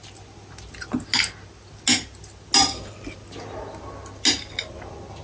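A person chewing a mouthful of Korean ramyun noodles, with about five sharp clicks between about one and four seconds in.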